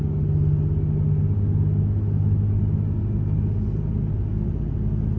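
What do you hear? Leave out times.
Steady low rumble inside the cabin of a KiHa 283 series diesel express railcar under way, from its diesel engines and its wheels on the rails.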